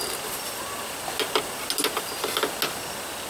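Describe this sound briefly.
Metal wrench clinking against a battery terminal nut as it is tightened.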